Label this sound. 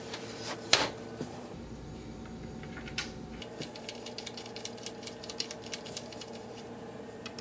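furniture assembly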